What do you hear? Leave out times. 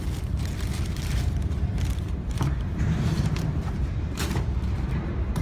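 Plastic air-column packaging and plastic bags crinkling and rustling as a microscope is unpacked by hand, with scattered sharp knocks of parts being handled and set down.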